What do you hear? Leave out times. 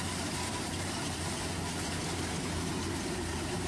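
Rice combine harvester running.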